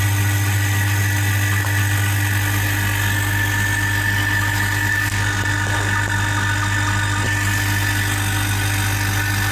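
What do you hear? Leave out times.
A few light knocks.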